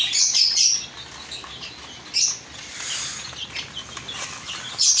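Young chickens and quail chirping in short, high peeps as they peck millet from a metal tray, in scattered clusters with the loudest near the end.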